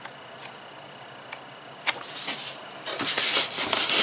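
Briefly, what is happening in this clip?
Paper and cardboard being handled: a few light clicks and taps.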